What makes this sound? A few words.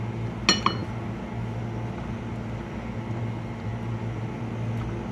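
cooking pot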